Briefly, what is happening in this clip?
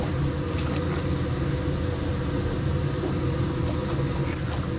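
Water and liquid sounds in a kitchen: a steady rushing or bubbling hiss over a constant hum, with scattered sharp clicks and clinks.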